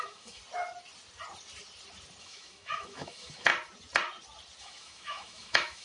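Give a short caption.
Kitchen knife chopping bell pepper on a cutting board.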